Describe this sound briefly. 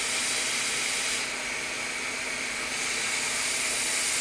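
Quick 861DW hot-air rework station blowing a steady hiss of air with a faint hum under it, reflowing a small chip onto a logic board.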